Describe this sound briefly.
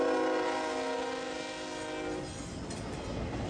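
Air horn of a GE ET44AH diesel locomotive leading an intermodal freight train, sounding four blasts.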